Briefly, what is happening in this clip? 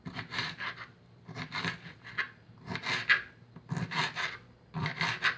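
Kitchen knife cutting a red bell pepper on a plastic cutting board.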